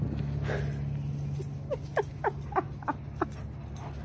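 Alaskan Malamute giving a quick run of about six short yips, each falling in pitch, starting about two seconds in.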